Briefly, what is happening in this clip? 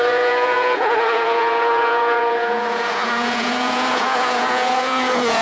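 Hill-climb race car engines accelerating hard up the course.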